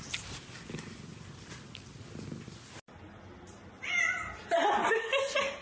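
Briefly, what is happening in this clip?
Domestic cat purring steadily while grooming another cat.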